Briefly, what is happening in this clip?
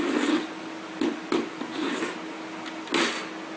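A food bowl of dry kibble being handled and set down on a wooden floor: a few sharp clicks and knocks.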